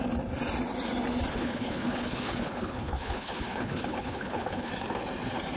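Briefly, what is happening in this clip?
Tamiya electric radio-controlled drift car sliding around on concrete: a steady hiss of hard drift tyres scrubbing.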